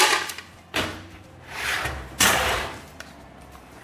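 Knocks and thumps from handling a commercial blender and its plastic parts. The loudest knock comes right at the start, a sharp click about a second in, and another knock about two and a half seconds in, with short rushes of noise between them.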